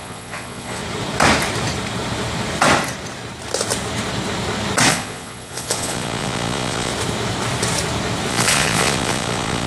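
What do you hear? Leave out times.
Demolition knocks on a fire-damaged wood-framed house.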